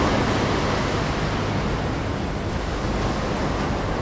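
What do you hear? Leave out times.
Ocean waves washing on a shore.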